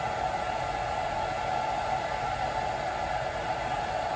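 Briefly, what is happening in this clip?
Handheld hair dryer running steadily at full blast, blown onto freshly glued quick-weave tracks to set the bonding glue.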